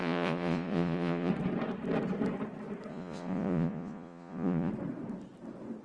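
Thunder from a very close lightning strike rolling on in uneven waves with sharp crackles, over steady rain. It cuts off suddenly near the end.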